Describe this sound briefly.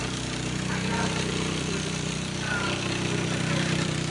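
Small engine running steadily at a constant speed, a faint low hum, with faint distant voices now and then.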